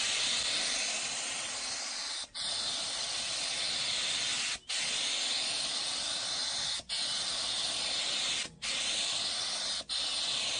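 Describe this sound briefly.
Compressed-air gravity-feed paint spray gun spraying paint in a steady hiss.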